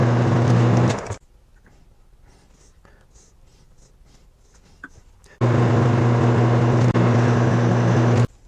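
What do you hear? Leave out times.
Metal lathe running under power while single-point cutting a 5/8-18 thread.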